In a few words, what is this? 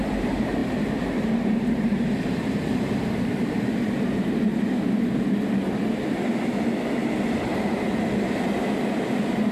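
freight train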